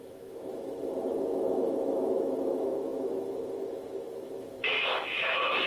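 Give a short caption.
Intro of a downtempo dub track.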